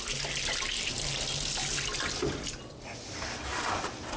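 Water running from a kitchen tap, shut off about two and a half seconds in.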